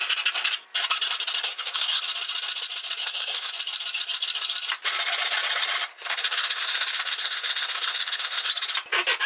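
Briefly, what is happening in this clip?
Handsaw cutting by hand through a softwood 2x4.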